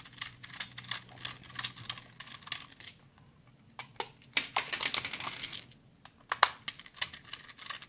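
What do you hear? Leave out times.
A Torx screwdriver backs screws out of a Kobalt 24V MAX battery pack's plastic case. It makes many small irregular clicks and scrapes, broken by a few short louder rustles of handling.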